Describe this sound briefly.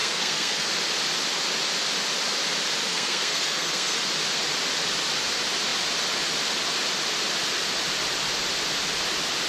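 St Columba Falls, a 90-metre waterfall, and the rocky creek below it: falling and cascading water rushing steadily and evenly.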